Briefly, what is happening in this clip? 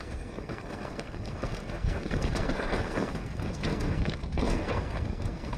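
Mountain bike rolling fast down a dirt forest trail.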